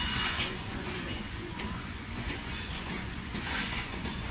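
A passenger train running along the track, heard from an open coach doorway: a steady rumble of steel wheels on rails with clattering that recurs every second or so, and a faint squeal near the start.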